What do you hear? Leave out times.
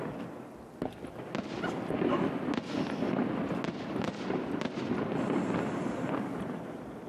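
Aerial fireworks display.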